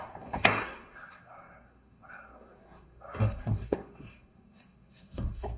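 Clicks and clunks of a bushing press cup and a greased polyurethane bushing being handled and set against a car's rear trailing arm. There are two sharp clicks in the first second, then dull knocks about three and a half seconds in and again near the end.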